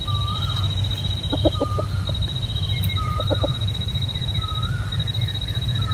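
Red junglefowl rooster clucking softly in two short bursts of a few quick clucks, about one and a half seconds in and again about three and a half seconds in. A steady high-pitched whine and a short call repeating about once a second run underneath.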